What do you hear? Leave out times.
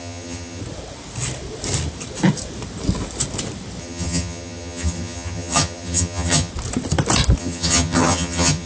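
Slime being squeezed, pressed and stretched by hand, making irregular wet clicks and pops.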